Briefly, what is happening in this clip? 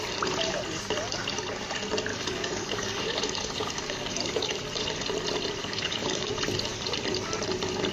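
Water trickling and splashing steadily into a small garden fish pond, a continuous bubbling wash with many small crackles.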